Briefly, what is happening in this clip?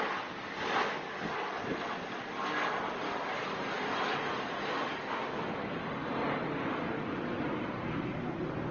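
Airbus A320-family twin-jet airliner climbing out after takeoff: a loud steady jet engine roar with a high fan whine that slowly falls in pitch as the aircraft moves away.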